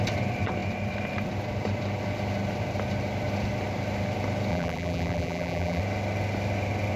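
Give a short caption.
Homemade electric mini excavator's hydraulics running with a steady hum and a higher whine over it at times, while its root-ripper attachment tears tree roots from the soil with cracks and snaps of breaking wood, several together and one sharp crack later on.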